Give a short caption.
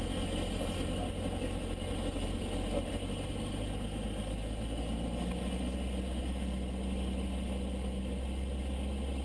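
Piston engine and propeller of a single-engine light aircraft running steadily, heard inside the cabin during the approach to landing.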